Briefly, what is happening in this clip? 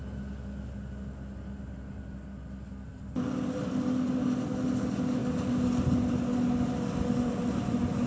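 A tractor towing a silage trailer drives past, its engine and rumble slowly fading.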